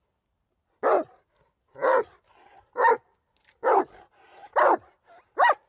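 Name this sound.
dog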